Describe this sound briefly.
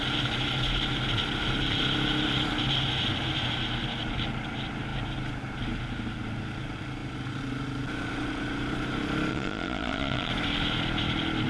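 Dual-sport motorcycle engine running steadily under way on a dirt road, with wind and road noise on an onboard microphone.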